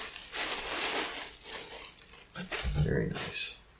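Crinkling and rustling of wrapping as a folded tote bag is pulled out and unfolded, followed by a short low vocal sound about three seconds in.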